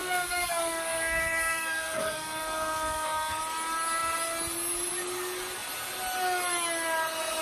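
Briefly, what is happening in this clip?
Handheld electric router running as it cuts along a wooden rail: a loud, steady motor whine whose pitch sags as the bit bites into the wood and climbs back as it frees up, several times over.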